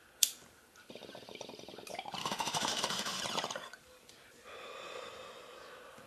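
A sharp click, then water bubbling in a glass bong as smoke is drawn through it, growing louder for almost three seconds before stopping, followed by a quieter, steadier sound.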